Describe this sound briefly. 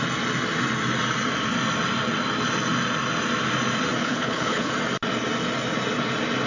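Gas brazing torch flame hissing steadily while it heats a copper refrigerant pipe joint on a new fridge compressor.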